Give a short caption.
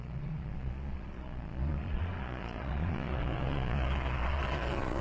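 Street traffic: vehicle engines running.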